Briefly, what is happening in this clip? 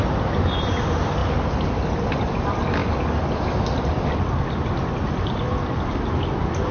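Backyard water fountain's jets splashing and pattering steadily.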